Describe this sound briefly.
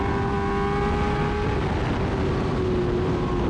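Race car engine at racing speed, heard from inside the cockpit.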